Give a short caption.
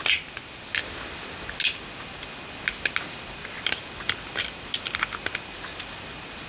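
Scattered small clicks and metallic clinks of a Hahn .45 revolver's parts being handled and fitted together by hand.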